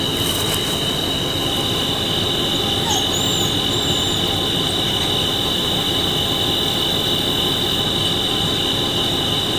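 Crickets trilling steadily in a night chorus, a continuous high, even pitch.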